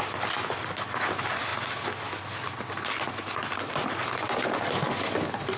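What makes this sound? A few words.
paper bag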